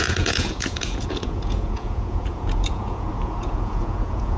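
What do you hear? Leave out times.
Small plastic toy figures and parts clicking, knocking and scraping as they are handled and pushed onto a plastic toy motorbike.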